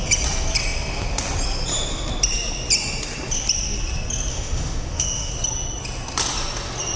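Badminton rally: sharp cracks of rackets hitting the shuttlecock every second or so, with many short high squeaks of sneakers braking on the court floor, over a steady low hum of the hall.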